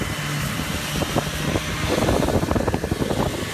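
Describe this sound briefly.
Snowmobile engine running as it tows an inflatable banana boat over snow, with wind buffeting the microphone and frequent bumps and knocks as the boat rides along.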